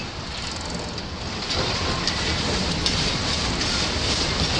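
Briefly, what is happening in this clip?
Earthquake shaking picked up by a fixed harbour camera.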